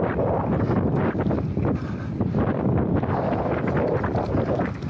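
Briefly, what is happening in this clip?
Wind rushing over a helmet-mounted action camera's microphone as a mountain bike descends a dry, stony dirt trail at speed, with constant tyre roar and rattling knocks from the bike over the rough ground.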